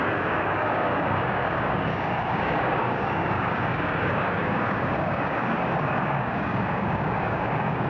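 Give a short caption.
Airbus A320's twin jet engines at takeoff power during the takeoff roll.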